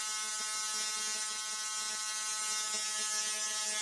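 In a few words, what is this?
Tesla coil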